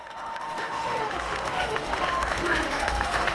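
Announcer speaking over a stadium public-address system, fading in from silence at the start.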